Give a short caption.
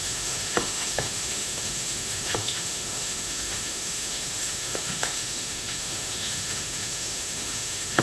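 Chef's knife slicing a red onion on a wooden cutting board.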